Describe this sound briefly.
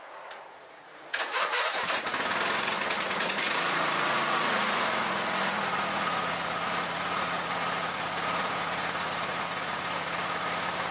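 Craftsman riding mower's 18.5 hp Briggs & Stratton OHV engine cold-started: a brief crank.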